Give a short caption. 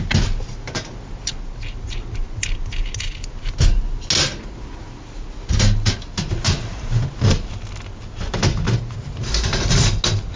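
Small metal hardware clicking and clinking against a steel mesh table as a bolt, washer and nut are fitted through the mesh and tightened by hand. Irregular light clicks and rattles.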